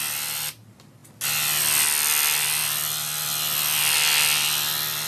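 Graco TrueCoat 360 VSP handheld electric airless paint sprayer spraying paint, a steady buzz with a hiss. It cuts off about half a second in, starts again after about half a second, runs for about four seconds, then stops.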